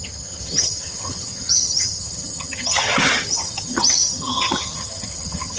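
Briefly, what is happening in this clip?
Steady, high-pitched drone of forest insects, with short high chirps scattered throughout.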